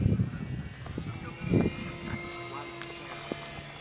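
Radio-controlled model airplane's motor whining in flight, its high pitch rising from about two seconds in. A couple of low, muffled thumps come in the first two seconds.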